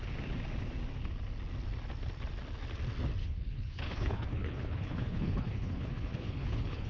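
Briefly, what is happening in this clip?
Wind buffeting the microphone over the rumble of mountain bike tyres running fast on a dirt forest trail.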